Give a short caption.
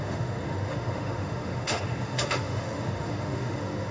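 Metal spatula striking a frying pan while stirring tofu.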